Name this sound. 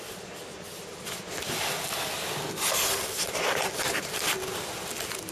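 helmet handling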